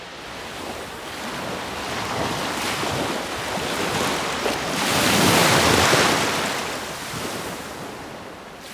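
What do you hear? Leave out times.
Sea waves washing in on a sandy beach, rising and falling in slow swells.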